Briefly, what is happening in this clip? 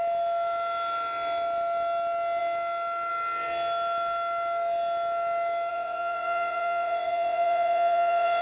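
Rotating outdoor tornado warning siren sounding a steady tone for its routine monthly test. The pitch holds level throughout.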